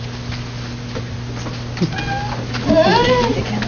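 A high-pitched voice making two short wordless sounds: a brief held note about halfway through, then a longer one that rises and falls, over a steady low hum.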